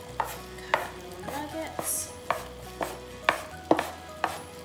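A blade chopping a rope of fresh pasta dough into small pieces on a board, about two sharp knocks a second.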